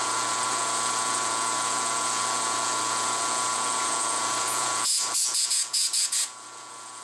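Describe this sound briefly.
Milling machine spindle running with a steady whine as an end mill cuts a shallow slot in a cast-iron lathe saddle.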